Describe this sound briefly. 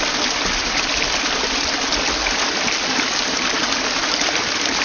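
Small forest waterfall and stream, water rushing and splashing steadily without a break.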